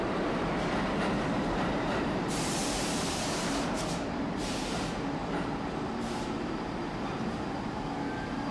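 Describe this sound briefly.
New York City subway train moving along the platform: an electric motor whine with tones, one falling in pitch.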